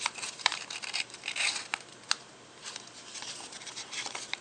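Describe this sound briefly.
A sheet of origami paper being folded and creased by hand.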